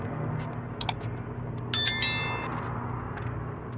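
A single bright metallic ding about two seconds in, ringing out briefly, after a faint click about a second in; a low steady hum runs underneath.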